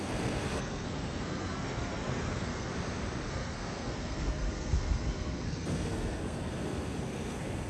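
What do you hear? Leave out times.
Surf breaking and washing up a sandy beach, a steady rush of waves.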